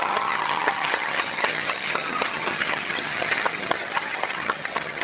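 Assembly audience applauding, with some voices calling out at first; the clapping thins out and dies away near the end.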